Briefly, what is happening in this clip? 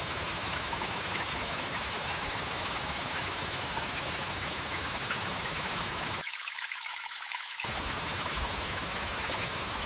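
Shallow stream flowing steadily over rocks.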